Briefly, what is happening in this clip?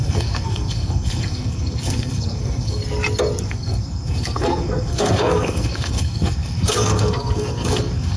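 Scattered clicks and light metallic knocks from a C-clamp being screwed down against an old brake pad to push a front brake caliper piston back into its bore.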